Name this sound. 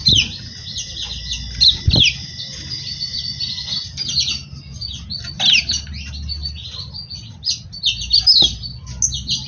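finch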